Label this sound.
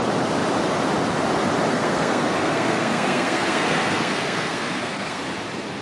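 ocean waves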